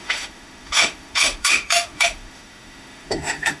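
Short, sharp clicks of screws and fixings being handled and fitted into the bolt holes of a metal suspension turret bracket. There are about six quick clicks in little more than a second, then a few fainter ones near the end.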